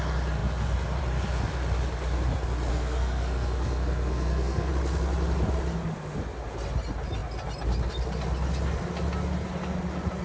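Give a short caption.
1979 Caterpillar D8K crawler dozer's diesel engine running hard while pushing a blade-load of dirt.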